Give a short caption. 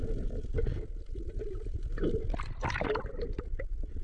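Muffled water gurgling and bubbling as picked up by an underwater camera.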